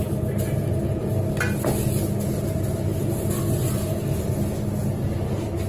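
A knife cutting sucuk slices on a wooden cutting board, with one sharp knock of the blade on the board about two seconds in, over a steady low background hum.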